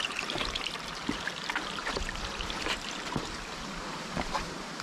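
Water trickling and running along a wet, rocky hiking trail, with irregular sharp knocks of footsteps on the rocks.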